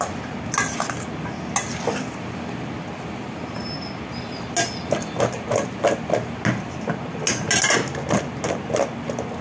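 A metal spoon knocking and scraping against a stainless steel mixing bowl as zucchini sticks are stirred and tossed in olive oil. There are a few separate knocks at first, then a busy run of clinks from about halfway through.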